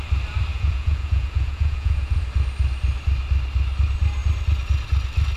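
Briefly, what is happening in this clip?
Ducati motorcycle engine running at low speed with a low, pulsing beat.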